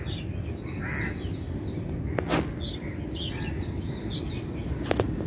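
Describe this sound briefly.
Outdoor ambience of birds calling on and off over a steady low rumble.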